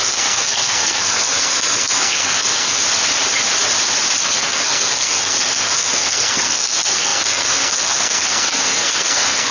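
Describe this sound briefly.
Steady rain falling on wet tiles and ground: a constant hiss with scattered louder drop ticks.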